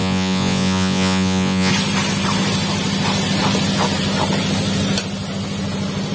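Hot oil sizzling as food fries in an iron kadai over a wood-fired clay stove, with a steady low hum underneath and a few light clicks. The level drops suddenly about four and a half seconds in.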